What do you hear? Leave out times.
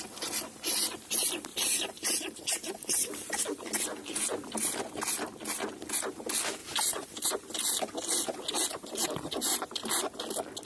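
Calf suckling milk from a rubber teat on a plastic feeder.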